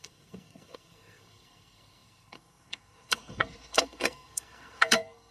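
Light scattered clicks, then a run of sharp metallic clicks and knocks in the second half, from screws and a screwdriver being handled while the air compressor's base plate is screwed down.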